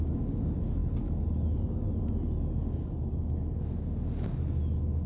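Steady low rumble, with a few faint short chirps and clicks above it.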